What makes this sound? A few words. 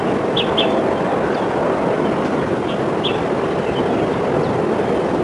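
bird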